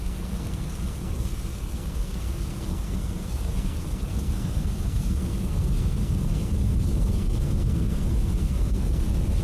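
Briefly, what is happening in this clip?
Rainstorm.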